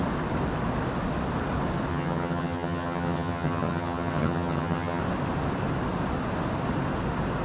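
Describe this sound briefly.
River water rushing over rapids: a loud, steady rush.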